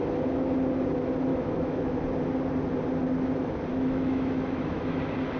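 Ambient sleep soundscape: a steady low rushing noise bed under a soft low hum that swells and fades about once a second.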